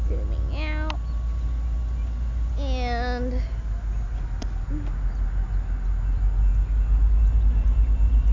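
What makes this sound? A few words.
locomotive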